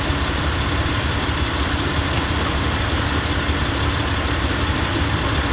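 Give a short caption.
Diesel railcar standing with its engine idling, a steady low hum.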